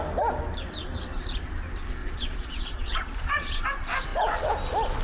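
A dog barking in short yaps: a quick cluster of barks right at the start and another run about three and a half to four and a half seconds in.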